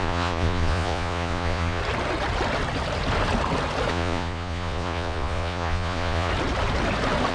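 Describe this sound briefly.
Water rushing along a sailboat's hull while it runs downwind, with wind buffeting the microphone as a low rumble.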